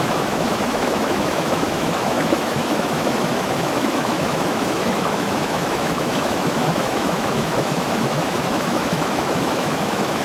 strong river gurgling
Stream running noisily over stones, gurgling in pools. Recorded on Zoom H2 in the south of sweden.
gurgling, waterfall, babbling, flowing, brook, creek, stream, river, running, water, rivulet